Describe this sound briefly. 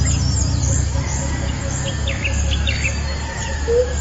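Birds chirping at dawn.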